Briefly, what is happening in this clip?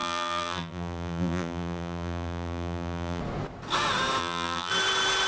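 DeWalt 20V cordless drill spinning a thin bit into the diorama base in two short runs.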